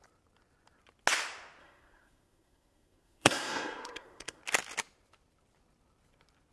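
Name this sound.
gunshot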